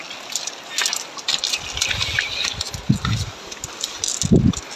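Cast net being handled on rock: scattered small clicks and rustles, with a few low thumps, the loudest about four and a half seconds in.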